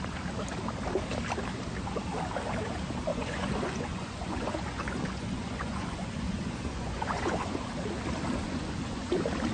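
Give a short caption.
Feet wading through shallow river water over a stony bed.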